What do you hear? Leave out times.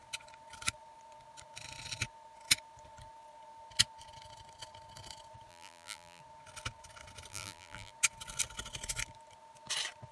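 A thin metal scraper working around a phone's plastic midframe, scraping residue off it in short, irregular strokes with sharp clicks as the tool knocks against the frame. A faint steady hum runs underneath.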